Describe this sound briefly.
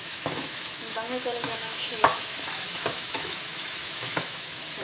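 Raw shrimp, onion and carrot frying in a pan: a steady sizzle that slowly eases off, with the spatula knocking and scraping against the pan as the food is stirred.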